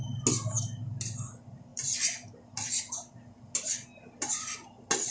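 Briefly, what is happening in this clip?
Metal spoon and fork scraping and turning fried tofu and pork pieces in a frying pan, with about ten short scrapes at a steady pace.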